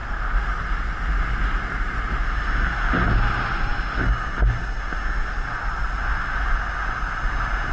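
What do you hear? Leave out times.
Wind on a camera microphone from the airflow of a paraglider flight.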